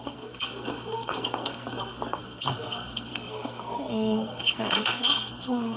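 Small plastic spoon scraping and tapping against an ice cream tub and a little bowl while scooping, a run of light, irregular clicks.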